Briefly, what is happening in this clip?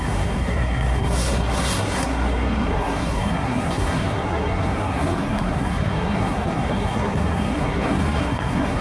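Chalk drawing lines on a blackboard over a steady background rumble.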